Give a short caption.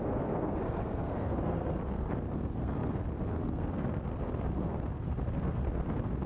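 Heavy wind noise buffeting the onboard camera's microphone over the running of a Yamaha XT600 2KF's air-cooled single-cylinder four-stroke engine while the bike rides along.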